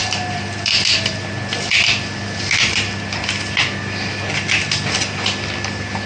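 Kitchen knife cutting into spiny gourds (kantola) and scraping out their seeds: a string of short, sharp scrapes and clicks, roughly one a second, growing fainter in the last couple of seconds.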